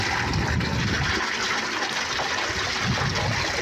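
Water being poured from a bucket into a round livestock water tub: a faint, steady trickle.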